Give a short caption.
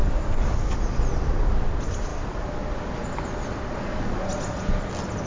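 A low, uneven rumble of wind buffeting the microphone, with a few faint high bird chirps.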